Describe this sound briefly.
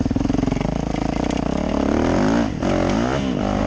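Yamaha YZ450F's single-cylinder four-stroke engine revving up and down as the dirt bike is ridden along a track, its pitch rising and falling with each burst of throttle and each gear change.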